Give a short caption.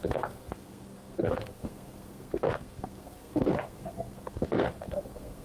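A person gulping beer down in one go, close to the microphone.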